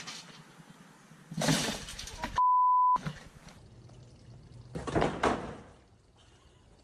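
A loud thud about one and a half seconds in, then a short steady bleep like a censor beep; about four and a half seconds in, a loud crash as a rope-hung wooden swing bed falls to the floor when its rope gives way.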